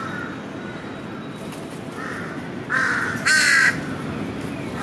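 Crows cawing: several short, harsh caws, the loudest about three and a half seconds in, over a steady low background hum.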